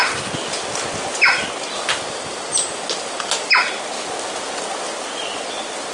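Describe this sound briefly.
Wild birds at a forest feeding table giving short, sharp calls, singly and in quick pairs.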